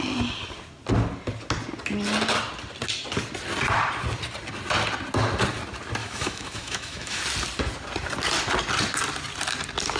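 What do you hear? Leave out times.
A large cardboard box being set down and handled on a granite countertop: scattered knocks and thumps.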